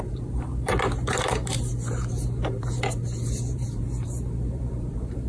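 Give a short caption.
Small cosmetic cases, lipstick tubes and a lip tint bottle, clicking and clacking against each other and the desk as they are picked up and handled.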